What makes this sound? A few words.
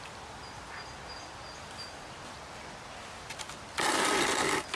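ice tapping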